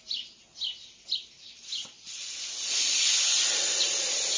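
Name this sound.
tyre valve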